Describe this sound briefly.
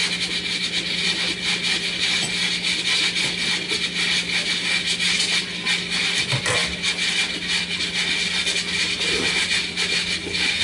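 Mealtime table sounds: a steel ladle and chopsticks tapping against bowls and the cooking pan, over a steady hiss and low hum.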